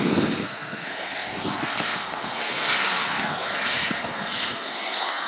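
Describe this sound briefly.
A model jet's turbine engine flying past with a loud whine and rush, the pitch sweeping as it passes.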